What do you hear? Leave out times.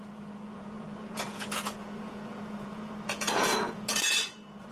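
MIG welding arc laying a bead to build up broken gear teeth on a gear preheated to around 600 degrees.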